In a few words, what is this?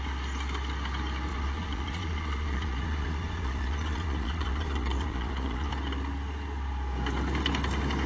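bulldozer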